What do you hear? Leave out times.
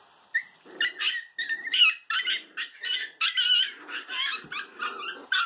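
Puppies play-fighting.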